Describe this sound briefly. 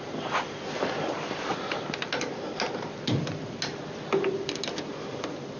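Scattered small metallic clicks and taps from a T-handle hex key working the screws out of the side plates of a lathe's quick change tool post.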